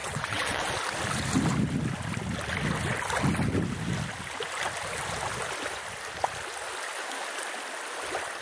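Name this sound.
lake waves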